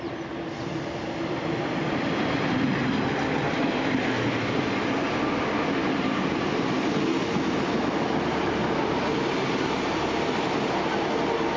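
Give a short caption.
Class 142 Pacer diesel railbus running at the platform with a steady low drone.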